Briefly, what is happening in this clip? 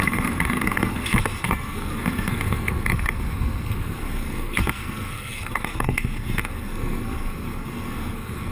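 Urethane skate wheels rolling fast on asphalt under a lying-down downhill rider, with wind rushing over the helmet camera and scattered sharp clacks over road bumps.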